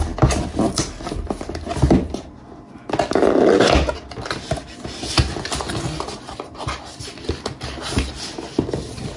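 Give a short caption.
Cardboard box and cardboard inserts being handled and opened: irregular sliding, scraping and knocking of the card, with some crinkling of the thin wrapping around the packed item.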